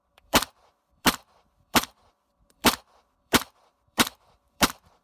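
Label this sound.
pistol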